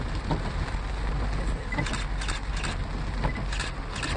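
Vehicle driving through a heavy downpour: a steady low rumble of engine and tyres under an even rain hiss, with irregular brief higher hisses over it.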